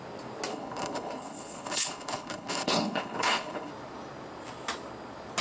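Six or so sharp clicks and taps from hand tools and wires being handled during DIY wiring at the junction box of a solar panel, the loudest a little after one and a half seconds in.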